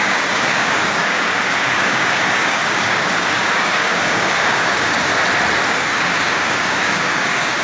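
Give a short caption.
Heavy hailstorm: hailstones and rain pelting the ground in a steady, dense rush of noise.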